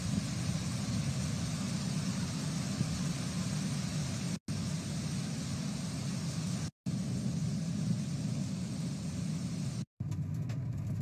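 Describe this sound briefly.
Heavy hail falling: a dense, steady hiss of hailstones coming down, broken by a few abrupt cuts.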